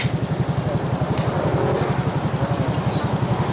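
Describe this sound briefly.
Honda Vario scooter's single-cylinder engine idling through a newly fitted aftermarket racing-style exhaust, a steady, even pulsing beat.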